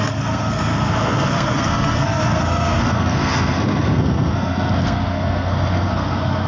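Small engine of an auto-rickshaw (PassApp tuk-tuk) running steadily at cruising speed, heard from inside the cab, with road rumble from driving on a dirt road.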